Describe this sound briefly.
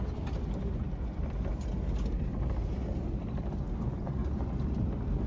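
Four-wheel-drive vehicle driving slowly along a rough dirt trail, heard from inside.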